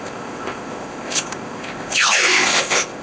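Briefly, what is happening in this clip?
Masking tape being pulled off the roll.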